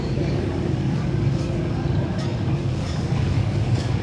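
Steady roadside street noise with a low traffic rumble, over which kebabs sizzle on a large flat iron griddle. A few light metal clinks come through, about one and a half, two and a half, and four seconds in.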